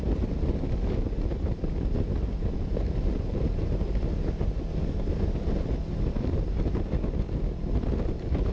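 Steady noise of a vehicle travelling at speed, with wind buffeting the microphone.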